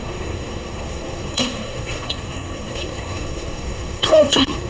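Chicken pieces in masala frying in a metal pot with a steady faint sizzle, stirred with a spoon. The spoon clicks against the pot about one and a half seconds in, and there is a cluster of louder knocks near the end.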